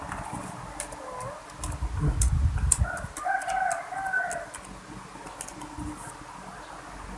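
Laptop keyboard keys clicking as a Wi-Fi password is typed, with a chicken calling in the background about three seconds in. A dull, low bump or handling noise is the loudest sound, about one and a half to two and a half seconds in.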